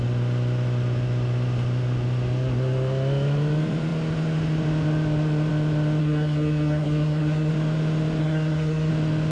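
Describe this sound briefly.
Yamaha R6 inline-four sport-bike engine under way, heard from on board.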